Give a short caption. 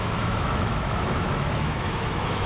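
Traffic noise heard from a motorcycle riding in city traffic among buses and cars: a steady low engine rumble.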